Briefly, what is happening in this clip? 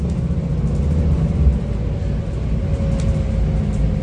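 Onboard sound of a Scania N250UD double-decker bus on the move: its five-cylinder diesel engine runs with a steady low rumble and a faint whine that rises and falls in pitch with road speed, plus occasional light rattles from the interior.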